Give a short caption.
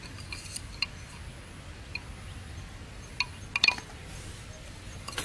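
Cut bamboo sticks clicking and knocking against each other as they are handled.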